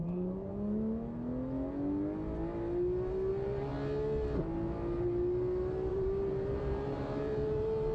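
Porsche 991.1 GT3's naturally aspirated flat-six with a GMG exhaust, accelerating hard: the revs climb steadily for about four and a half seconds, drop with an upshift, climb again, and drop with a second upshift near the end.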